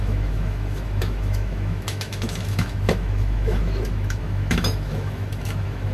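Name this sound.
screwdriver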